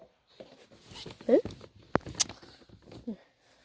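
Two short rising vocal sounds, like a questioning 'huh?', about one and a half seconds in and again near the end, with a sharp click of handling between them.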